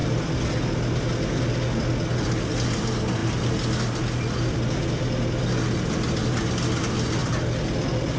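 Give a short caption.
New Holland T4.75 tractor's four-cylinder diesel engine running steadily under load, heard inside the cab.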